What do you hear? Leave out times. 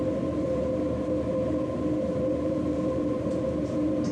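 Ambient drone soundtrack: several steady held tones over a low rumble.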